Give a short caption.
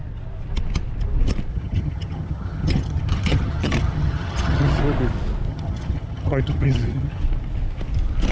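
Wind noise on the microphone of a bicycle-borne camera riding over a rough dirt road, with frequent sharp clicks and knocks as the bike and mount jolt over the bumps.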